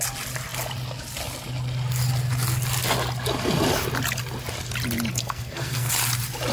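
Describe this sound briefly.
River water sloshing and splashing around a wading boy as he drives a long bamboo pole down through a mat of water hyacinth, with a few sharper splashes.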